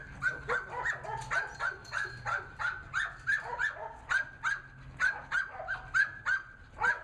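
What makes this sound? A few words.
dog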